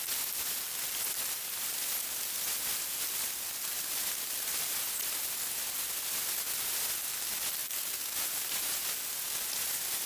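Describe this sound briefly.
Steady high hiss full of irregular crackles and clicks.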